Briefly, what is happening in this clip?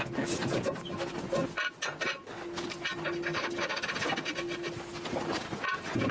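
Irregular rubbing and scraping from hand work.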